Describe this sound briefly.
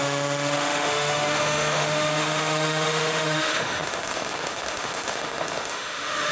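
Porsche Macan GTS's twin-turbo V6 through a tuned exhaust.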